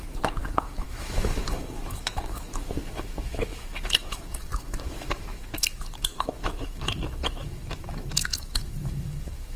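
Close-miked biting and chewing of an edible lipstick-shaped candy: irregular crisp clicks and small crunches at the mouth, with a louder noisy stretch about a second in.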